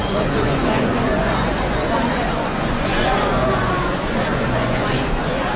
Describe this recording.
(binaural) Entering and walking around the San Miguel market. the hall is packed. people getting their tapas, paellas, calamari sandwiches, sweets, coffees, wines, whatsoever and dining at the tables, talking, having good time.